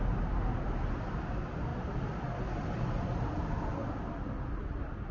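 Street traffic: a steady low rumble of passing vehicles that slowly fades.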